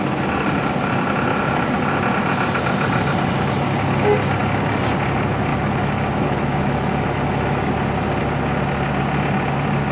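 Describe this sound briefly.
Steady hum of a road vehicle's engine and running noise heard from inside the vehicle, with a faint high whine.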